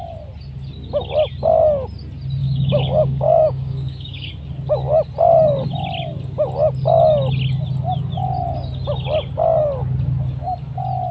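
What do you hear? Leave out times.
Spotted doves cooing over and over in quick rhythmic phrases.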